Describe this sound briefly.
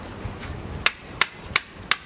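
Wooden stakes being hammered into the ground with an axe.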